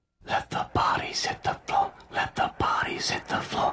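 Hushed voices whispering in quick, breathy bursts, starting about half a second in, broken by a few sharp knocks or clicks.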